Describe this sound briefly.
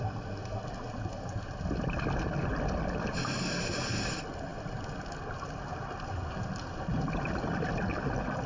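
Scuba diver breathing through a regulator, recorded underwater.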